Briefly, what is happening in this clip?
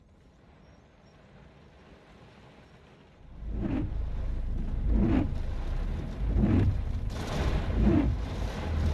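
Car driving, heard from inside, with a steady low road rumble.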